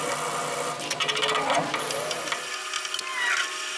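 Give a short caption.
A hand rubbing over a wooden knife handle in soft, irregular strokes, with a few faint squeaks and clicks.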